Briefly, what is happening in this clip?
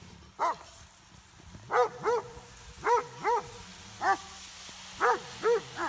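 Livestock guardian dogs barking repeatedly in short, irregular barks.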